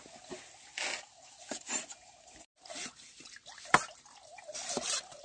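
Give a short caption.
Cleaver chopping boiled pork fat on a wet wooden chopping board.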